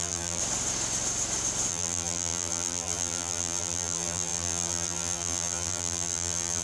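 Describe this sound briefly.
Portable bandsaw sawmill running steadily: an even engine hum with a steady high whine over it.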